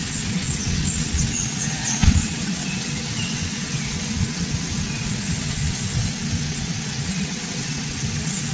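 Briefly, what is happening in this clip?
Outdoor ambience.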